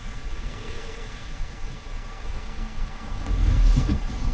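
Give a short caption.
Jeep Wrangler JL crawling over rock, its engine running at low revs under the rumble of the tyres.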